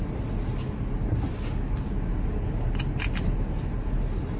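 A few scattered light clicks and handling noises, one about a second in and a cluster around three seconds in, over a steady low rumble.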